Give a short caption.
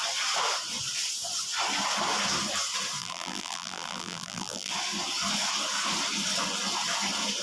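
Clothes being hand-washed in a plastic basin: wet garments lifted, dunked and scrubbed, with water splashing and streaming back into the basin in a continuous wash of sound.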